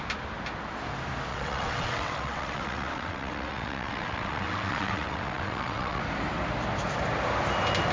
Śródmieście, Gdańsk, Polska - Rattle
A sheet of plexi glass rattling to the passing by cars.